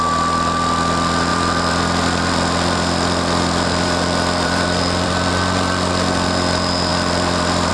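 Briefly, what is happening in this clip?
Radio-controlled model airplane's motor and propeller running at a steady speed, heard from a camera riding on the plane: an even hum with a higher whine above it.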